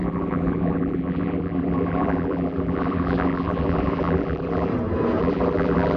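Jet airliner climbing out after takeoff and passing overhead. Its jet engine noise grows steadily louder, with a few steady whining tones in it.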